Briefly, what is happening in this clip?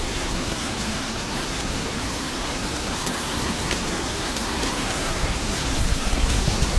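Steady heavy rain falling, with scattered sharp drops striking close by and a low rumble underneath.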